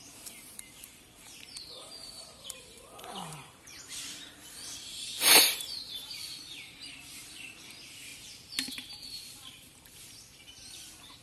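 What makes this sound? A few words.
bird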